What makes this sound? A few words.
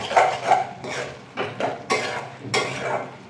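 stirring spatula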